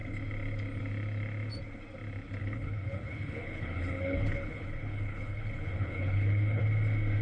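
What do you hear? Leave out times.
Volvo L70 wheel loader's diesel engine working steadily while pushing snow, heard from inside the cab, with a steady high whine running alongside.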